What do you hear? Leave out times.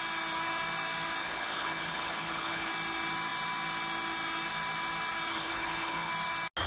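Small motor of a Unimat 1 Classic hobby machine whining steadily while the drill-press setup bores into a wooden dowel.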